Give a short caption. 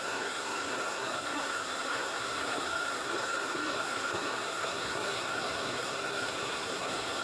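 Milling machine spindle running steadily while a reamer cuts out a valve guide in a hit-and-miss engine's cylinder head: an even mechanical hum and hiss with a high whine, starting abruptly.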